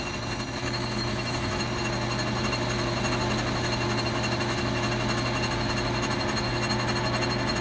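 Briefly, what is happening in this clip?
A 10-inch Logan metal lathe running and turning a 2-inch aluminium bar: a steady motor and drive hum with a high, thin whine as the tool takes passes.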